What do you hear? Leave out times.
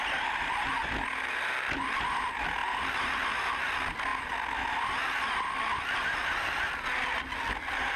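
Onboard sound of a Hyper 10SC electric short-course RC truck racing on dirt: its Castle 3800KV brushless motor and drivetrain whining, the pitch rising and falling with the throttle, over a constant rumble and knocking from the chassis and tyres over the bumps.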